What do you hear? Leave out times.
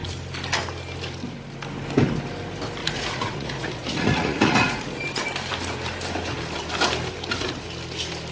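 Excavator's diesel engine running while the machine breaks up a house, with scattered knocks and clatters of falling concrete rubble.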